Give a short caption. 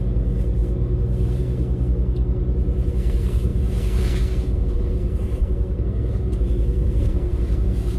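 Cabin sound of a CAF Civity Class 196 diesel multiple unit on the move: a steady low rumble from the engine and wheels on the rails.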